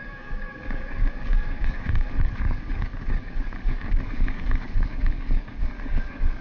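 Running footsteps on a concrete floor, heard through a body-worn camera as low bumping thumps about three a second, with some wind noise on the microphone.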